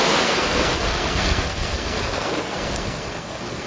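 Small waves washing onto a beach, the hiss of the wash fading away steadily, over a low rumble of wind on the microphone.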